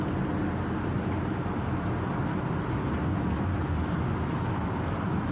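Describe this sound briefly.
Steady low outdoor rumble with a few faint ticks above it.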